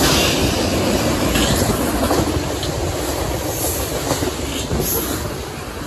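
Freight train tank cars rolling past just below: a steady rumble of steel wheels on the rails, with a few sharp clicks from the wheels crossing rail joints.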